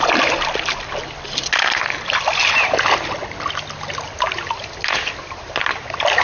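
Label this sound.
water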